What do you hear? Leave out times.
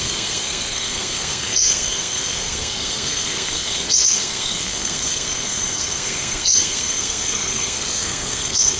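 Outdoor ambience: a steady, high insect drone.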